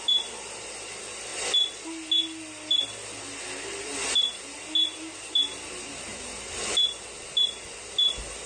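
Smoke alarm sounding in groups of three short high beeps, a group about every two and a half seconds, over the steady hiss of a running shower. A low wavering voice sounds underneath in the middle.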